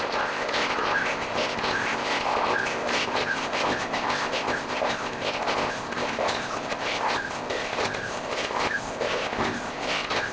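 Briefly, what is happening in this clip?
Snack packaging machine running, with a continuous crackling rattle of dry snacks tumbling through it: dense, irregular small clicks and clatters.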